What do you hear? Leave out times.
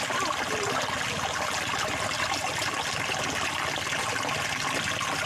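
Water trickling steadily, an even watery hiss with no breaks.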